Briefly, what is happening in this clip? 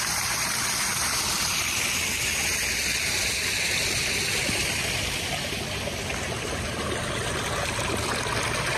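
Spring water falling from a rock ledge and splashing into a shallow pool, a steady trickling and splashing.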